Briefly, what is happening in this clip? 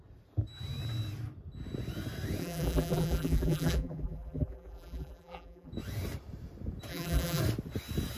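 Berkshire-Hampshire cross pigs lying asleep and grunting.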